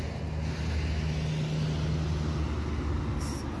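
Street traffic: a passing vehicle's engine hum, steady and low, loudest in the middle and easing off near the end.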